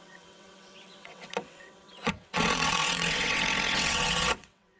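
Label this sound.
impact driver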